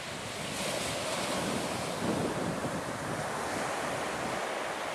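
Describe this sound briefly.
Surf breaking on the beach, with wind buffeting the microphone: a steady rushing noise that swells and eases.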